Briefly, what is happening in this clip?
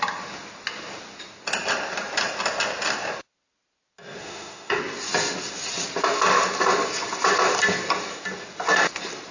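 Hand tools working on a fan heater's sheet-metal parts: a screwdriver turning screws, with small metal pieces clinking and scraping against the housing. The sound comes in a series of short clips that start and stop abruptly, with silent gaps between them.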